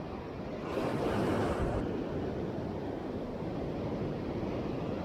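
Ocean surf breaking and washing in around the shallows, a steady rushing wash. About a second in, a wave breaks louder and hisses up, then the wash settles back.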